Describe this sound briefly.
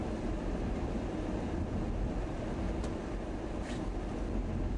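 Steady low rumble of a vehicle driving on a snow-covered highway: road and engine noise mixed with a rushing hiss.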